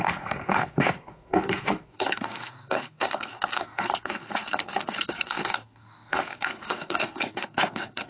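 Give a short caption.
A spoon stirring glue and slime activator into slime in a clear plastic tub: irregular scraping and clicking against the tub, with a few short pauses.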